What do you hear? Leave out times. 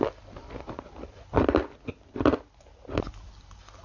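Close-miked crunching and chewing.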